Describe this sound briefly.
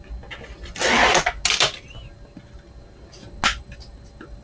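Backing liner being peeled off strips of double-sided Scor-Tape on a paper-covered cardboard album spine: a series of short, faint papery rips and rustles.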